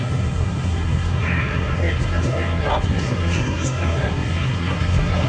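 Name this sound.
vehicle engine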